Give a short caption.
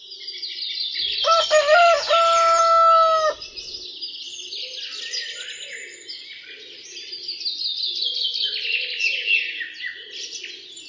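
Songbirds chirping continuously.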